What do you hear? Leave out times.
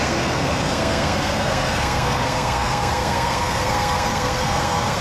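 Winged dirt-track sprint car's V8 engine heard from on board.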